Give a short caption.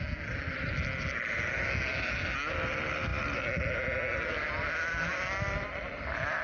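A large flock of sheep bleating, with many baas overlapping one after another throughout.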